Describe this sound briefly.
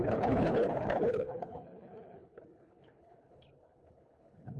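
Scuba diver breathing through a regulator, heard underwater.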